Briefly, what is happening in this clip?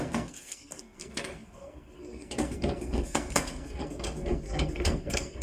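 Handling noise of brass gas fittings and a gas valve body: a run of irregular clicks, knocks and clinks as the parts are picked up and set down on the work surface.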